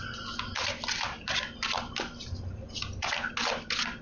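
Two decks of tarot and oracle cards being shuffled by hand: quick runs of crisp card clicks and slaps, in several groups with short pauses between them.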